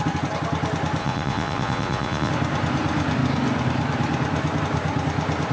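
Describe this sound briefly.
Honda XRM125's single-cylinder four-stroke engine idling steadily at about 1,500 rpm on a freshly tuned carburettor, warmed to operating temperature.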